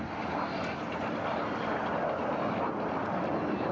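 Steady rushing jet noise from the Snowbirds' Canadair CT-114 Tutor jets flying by in formation, each powered by a single turbojet, with slow swells in loudness.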